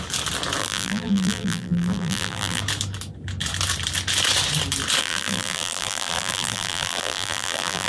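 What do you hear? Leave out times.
Plastic packaging crinkling and rustling as it is handled: a diamond painting canvas's plastic film and small zip-lock bags of drills.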